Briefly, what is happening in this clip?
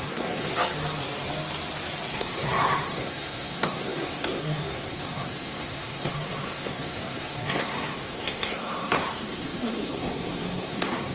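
Masala vadai sizzling as they deep-fry in hot oil in a kadai, with scattered clicks and scrapes of a wire spider skimmer against the pan as the fritters are turned and lifted out.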